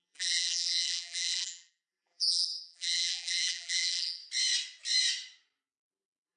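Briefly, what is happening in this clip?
Nanday conure screaming.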